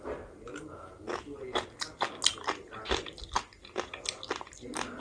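Close chewing of rehydrated sea grapes, the small beads crunching in a quick, irregular run of crisp clicks, about three or four a second: the sea grapes are crunchy.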